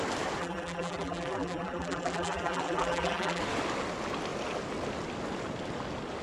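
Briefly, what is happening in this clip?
Small ocean waves breaking and washing in over reef rocks and sand, a steady surging hiss of surf.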